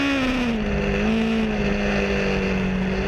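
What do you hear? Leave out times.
Motorcycle engine heard from the bike being ridden.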